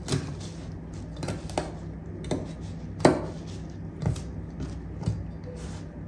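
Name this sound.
cutting board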